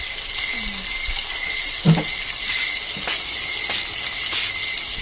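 Ground meat and sliced hotdogs frying in oil in a wok: a steady sizzle with scattered small pops and crackles. One brief, louder low sound comes about two seconds in.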